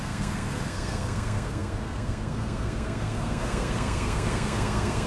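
City road traffic: a motor vehicle's engine running close by over the general hum of passing cars, getting a little louder in the second half.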